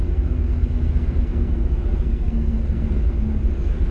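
Steady low rumble heard inside the cabin of a Boeing 737-800 rolling along the runway after touchdown, with the CFM56 engines' hum running over it.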